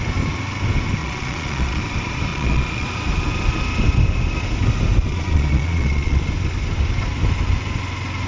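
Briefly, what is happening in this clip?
Kawasaki Versys-X 300's parallel-twin engine running as the motorcycle is ridden along a road, its pitch slowly rising and falling with throttle and speed, over a dense rumble of wind noise.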